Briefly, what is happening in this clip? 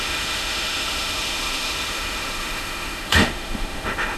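Volkswagen New Beetle's 2.0-litre four-cylinder engine idling steadily.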